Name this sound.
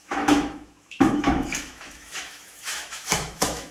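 shovel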